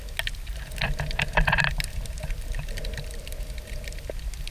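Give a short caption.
Underwater ambience picked up by a waterproof camera: a low rumble and a hum that comes and goes, with many scattered sharp clicks and crackles.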